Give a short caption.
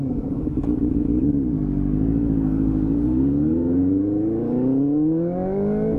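Benelli 600i inline-four sport bike engine through an SC Project slip-on short-can exhaust, with the stock catalytic converter still in place, heard from the rider's seat. It revs up under throttle, eases off.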